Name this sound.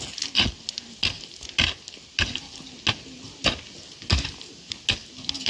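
knocking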